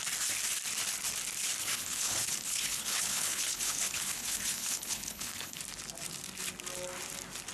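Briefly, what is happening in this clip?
Thin plastic disposable gloves crinkling and rustling as hands knead and squeeze mashed potato dough, with the soft squish of the dough.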